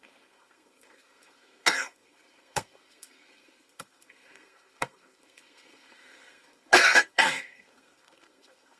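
A person coughing: one short cough about one and a half seconds in, then two loud coughs back to back near the end. A few sharp clicks or knocks, as of utensils, fall in between.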